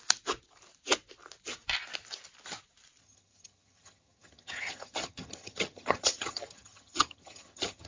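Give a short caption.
Glossy slime squeezed, stretched and kneaded by hand, giving a dense, irregular run of sharp crackles and pops as air pockets in the slime burst.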